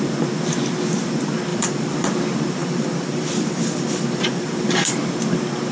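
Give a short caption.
Small LEGO pieces clicking and tapping as they are handled and pressed together on a wooden table.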